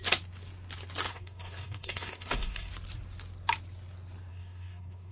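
Shiny foil wrapper of a hockey card pack being torn open and crinkled, a string of sharp crackles that die down after about four seconds.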